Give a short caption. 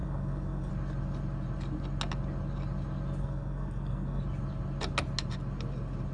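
Scattered light metal clicks and taps of a flathead screwdriver prying a tight clutch cable fitting loose.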